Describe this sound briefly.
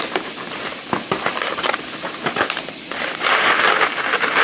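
Cardboard mac and cheese box and its packets being opened and handled: crinkling and tearing with many short clicks.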